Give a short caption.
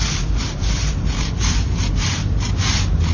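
Push broom scrubbing back and forth over an alligator's scaly back, in quick repeated scraping strokes.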